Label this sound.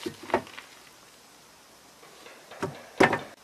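wood knocking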